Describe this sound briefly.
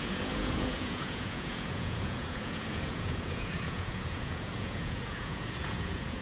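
Steady low rumble of outdoor background noise.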